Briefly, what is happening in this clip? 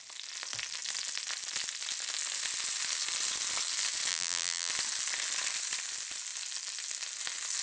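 Pork sausages, already poached, frying in hot oil in a frying pan.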